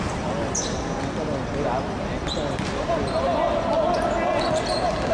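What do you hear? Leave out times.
Footballers calling and shouting on the pitch during play, with a few sharp thuds of the ball being kicked.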